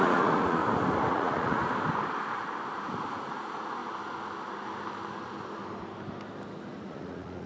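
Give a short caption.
Road traffic: a vehicle passes close by.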